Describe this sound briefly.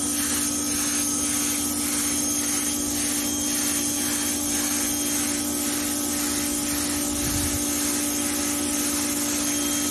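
Pressure washer running steadily: a constant low drone under the hiss of the water jet blasting grime off concrete paving slabs.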